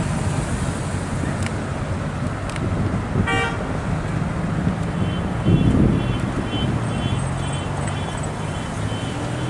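Low rumble of an Airbus A340-600's four Rolls-Royce Trent 500 jet engines climbing away, mixed with road traffic. A short horn toot comes about three seconds in, and faint high chirps repeat in the second half.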